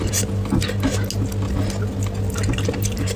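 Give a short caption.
Close-miked eating sounds: wet chewing and mouth noises from eating braised fish, with irregular clicks and taps of chopsticks against the plate and a plastic bowl, over a steady low hum.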